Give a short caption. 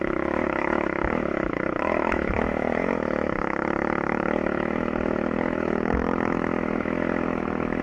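Yamaha YFZ450 ATV's single-cylinder four-stroke engine running over rough trail, its pitch rising and falling with the throttle.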